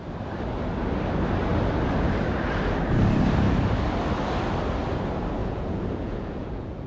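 Sound-designed rushing noise for a production company's logo ident, like a deep gust of wind: it swells up from silence, peaks about halfway through and then slowly dies away.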